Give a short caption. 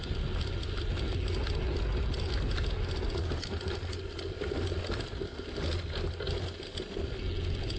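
Wind rushing over a handlebar-mounted camera's microphone on a bicycle descent.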